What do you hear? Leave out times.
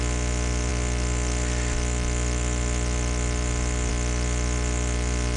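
Steady electrical mains hum with a buzzy stack of overtones, unchanging throughout.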